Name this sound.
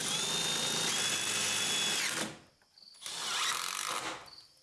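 cordless drill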